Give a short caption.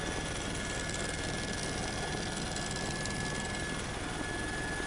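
Helicopter engine and rotor noise heard from inside the cabin in flight: a loud, steady drone with a thin steady whine running through it.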